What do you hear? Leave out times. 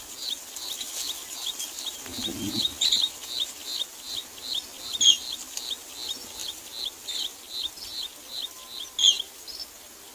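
Greater coucal nestlings begging.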